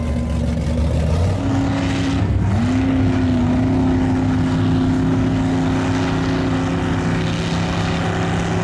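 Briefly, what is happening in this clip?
Lifted 4x4 mud truck engine running hard at high revs while driving through mud, its pitch held steady.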